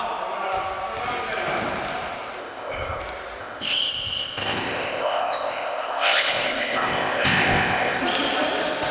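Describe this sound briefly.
Indoor futsal play in a large, echoing sports hall: the ball being kicked and bouncing off the hard floor in sharp knocks, shoes squeaking on the court, and players calling out to each other.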